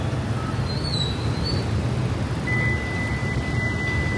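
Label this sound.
street traffic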